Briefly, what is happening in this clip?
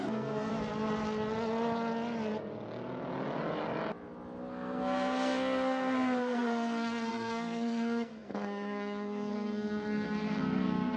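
Ford Escort race car's Cosworth-headed Pinto four-cylinder on twin 48 mm Dellorto carburettors, running hard on track at high revs. The engine note climbs and drops as it accelerates and lifts, with several abrupt jumps between cut-together passes.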